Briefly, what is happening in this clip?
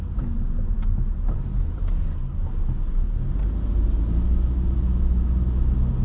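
Steady low rumble of a car driving along a road, engine and tyre noise heard from inside the car.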